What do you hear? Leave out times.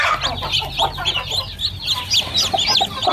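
Newly hatched chicks peeping constantly in quick, high calls, with a hen clucking lower beneath them.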